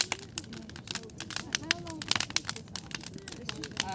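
Wood fire crackling and popping inside a ceramic kiln during firing, with many irregular sharp snaps, and people talking quietly underneath.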